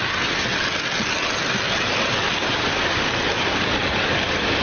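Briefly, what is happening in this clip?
O scale model train running around the layout's track: a steady rattle and rumble of wheels and motor, with a low hum underneath.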